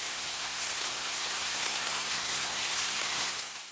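Ambient soundscape of steady rain-like hiss with scattered faint crackles, fading out near the end.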